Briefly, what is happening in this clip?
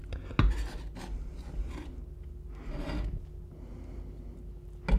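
Kitchen knife blade scraping across a wooden cutting board and against a hookah bowl, gathering sticky, syrup-soaked cigar tobacco in a few short strokes.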